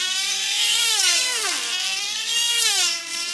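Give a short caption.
Several small two-stroke model engines screaming together as control-line team-race planes circle at high speed. Their whine rises and falls in pitch on every pass, in overlapping waves.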